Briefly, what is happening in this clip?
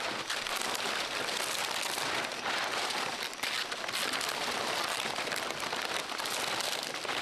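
Large fresh fan palm leaves rustling as they are handled, bent, split and pressed flat by hand.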